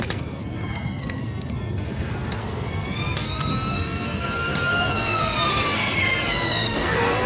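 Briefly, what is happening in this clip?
Automatic gunfire in about five long bursts.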